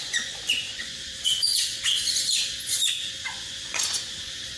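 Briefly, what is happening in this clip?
A baby monkey making rapid, high-pitched squeaks in clusters of short calls, many falling quickly in pitch.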